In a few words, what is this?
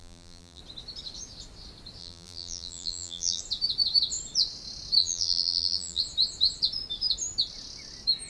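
bird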